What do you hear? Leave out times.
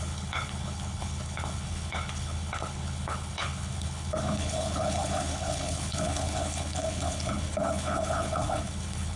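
Chopped onion frying in hot oil in a metal pot, sizzling, while a utensil stirs and knocks against the pot. There is a run of sharp taps early on and ringing clinks further in, over a steady low hum.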